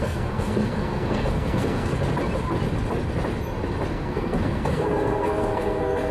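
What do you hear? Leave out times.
Empty coal hopper cars rolling slowly by, a steady rumble with wheels clicking over the rail joints.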